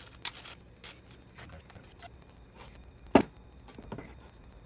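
Metal cylinder parts and rubber seals being handled on a workbench: scattered light clicks and rustles, with one dull knock a little over three seconds in and a smaller one just after, as a heavy part is set on the bench.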